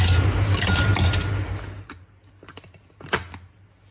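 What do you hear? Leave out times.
Apple pieces tipped into the plastic bowl of a small electric food chopper with a few loud clunks.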